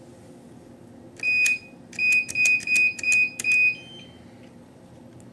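Camden CM-120 keypad beeping as keys are pressed: one beep, then five short beeps in quick succession, followed by a brief fainter, higher tone. This is the master code being keyed in to put the keypad into programming mode.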